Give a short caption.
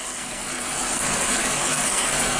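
Chicken kaldereta stew bubbling at a boil in a pan.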